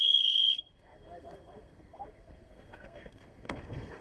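A single loud blast on a referee's whistle, one steady high note lasting under a second at the start, followed by distant shouting voices.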